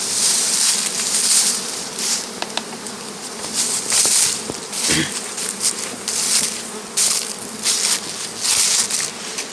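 Honeybees buzzing steadily in a low hum around open hives being worked, their frames lifted out. Loud scratchy rustles come and go about once a second over the hum.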